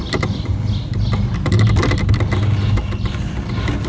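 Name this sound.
cornhole board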